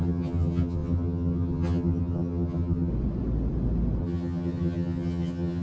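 Steady low rumble inside a moving vehicle's cabin, with a few faint clicks and taps. The background hiss changes slightly about four seconds in.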